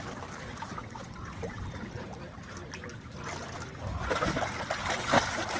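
Water sloshing and trickling around a tarpon held in the water by hand, then louder splashing for a second or so near the end as the water is churned around the fish.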